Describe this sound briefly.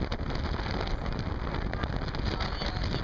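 Steady, loud rush of wind buffeting the microphone on a banana boat being towed fast over the sea.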